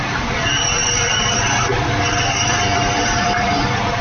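Tobacco pipe being lit with a lighter: faint hissing in two stretches of about a second each as the smoker draws on the pipe.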